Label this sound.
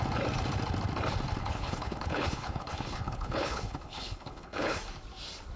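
sweeping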